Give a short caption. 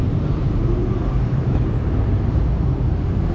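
Busy city street traffic: a steady rumble of vehicle engines and tyres.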